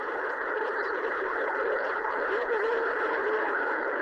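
Japanese citizen-band 27 MHz AM radio in receive on channel 8: a steady, loud hiss of static from its speaker. Faint wavering tones, likely weak stations calling in, sit under the noise.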